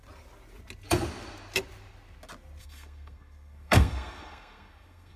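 BMW Z4 M Roadster's door handled: two sharp clicks, then the door shut with a heavy thump about three and a half seconds in.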